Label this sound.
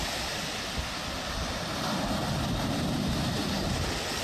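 ocean waves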